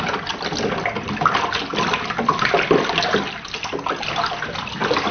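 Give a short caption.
Cornmeal-and-sugar moonshine mash being stirred with a stick in a plastic cooler of water, the liquid sloshing and swishing irregularly as the sugar is worked in to dissolve.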